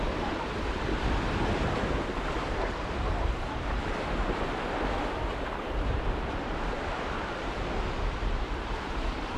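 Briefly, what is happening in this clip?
Small sea waves breaking and washing up a sandy shore in a steady, swelling hiss.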